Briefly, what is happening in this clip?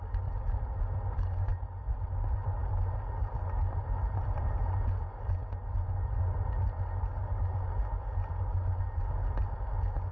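Bicycle rolling along a concrete path, heard through a handlebar-mounted GoPro in its housing: a steady low rumble with frequent clicks and rattles from bumps in the pavement.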